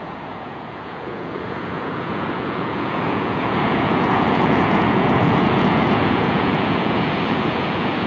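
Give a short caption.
Surf breaking on a sandy beach.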